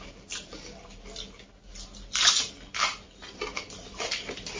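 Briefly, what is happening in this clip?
Crisp fried potato sticks (potato murukku) being crunched in the mouth, mixed with a clear plastic snack bag crinkling as a hand rummages in it. The noise comes in irregular clusters of sharp crackles and clicks.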